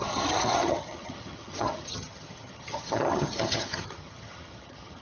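Plastic pitchers and a plastic bucket handled on a wooden tabletop: rubbing and a few light knocks, the loudest about two and a half seconds in.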